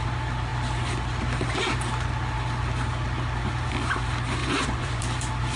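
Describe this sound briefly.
Zipper on a fabric pouch being worked in a few short, faint pulls, over a steady low hum.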